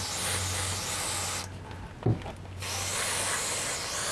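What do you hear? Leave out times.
Aerosol brake cleaner hissing from its can through a red extension straw onto a drum-brake wheel cylinder, in three long bursts with short pauses between them.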